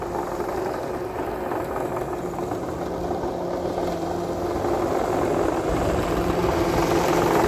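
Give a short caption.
Radio-controlled Kyosho Blizzard snowcat with a worm-gear transmission driving over snow: its electric drive motors and gears make a steady hum that grows louder as it comes closer.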